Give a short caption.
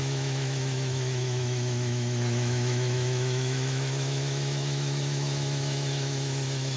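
Fiat Uno's engine held at steady high revs while its front tyres spin in place in a burnout, with a hiss of tyre noise.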